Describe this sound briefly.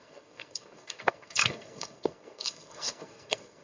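Crisp, close-up crunching of fried chicken coating being bitten and chewed: a dense run of sharp, irregular crackles all through.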